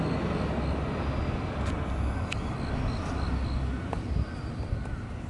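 Low, steady traffic rumble from the street, easing off about three and a half seconds in, with faint high chirps above it.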